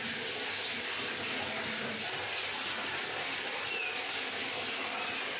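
Kittens mewing faintly, two short high mews about three and a half and five seconds in, over a steady rushing background noise.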